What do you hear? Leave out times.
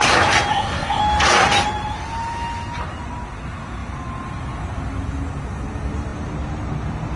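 A new Toyota Land Cruiser being unloaded from the steel ramps of a car-carrier trailer.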